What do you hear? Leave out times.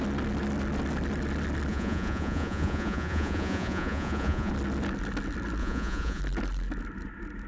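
Quad bike (ATV) engines running steadily as the quads ride along a muddy dirt track. The engine note drops in two steps.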